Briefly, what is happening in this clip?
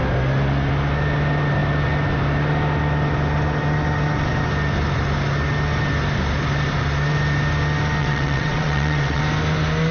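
A 1979 Scorpion Whip snowmobile's Cuyuna 440 two-stroke twin engine running under way, loud and continuous.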